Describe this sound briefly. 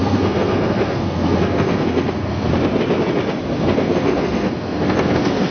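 Freight cars rolling past close by, wheels clattering over the rail joints in a steady run of clicks.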